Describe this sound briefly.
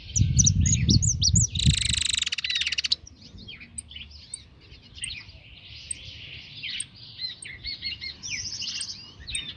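European goldfinch singing: a long, continuous run of fast twittering, trills and quick chirps.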